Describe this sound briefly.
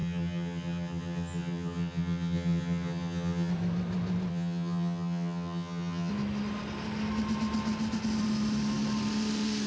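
Super stock diesel 4x4 pickup's 460-cubic-inch turbocharged diesel engine at full throttle under the load of a pulling sled.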